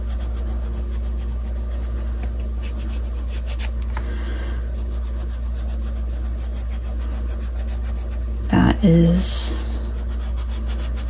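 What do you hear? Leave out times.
Colored pencil scratching on coloring-book paper in small repeated strokes, faint over a low steady room hum.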